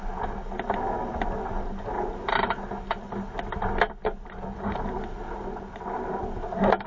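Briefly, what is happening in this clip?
Water rushing and splashing along the hull of a 49er skiff sailing fast, with frequent knocks and rattles and wind on the microphone.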